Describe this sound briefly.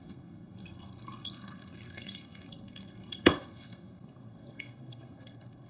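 Canned cocktail poured from an aluminium can over ice into a glass: faint, uneven trickling and splashing of liquid on ice.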